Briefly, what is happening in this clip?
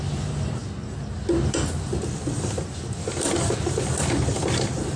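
Domestic sewing machine stitching along a fabric edge: a steady low running hum with several sharp clicks and knocks at irregular moments.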